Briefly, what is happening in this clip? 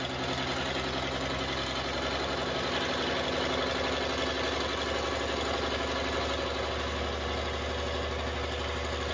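Cummins 220 diesel engine of a Lima Model 65-T cable shovel running steadily, with an even, fast firing beat.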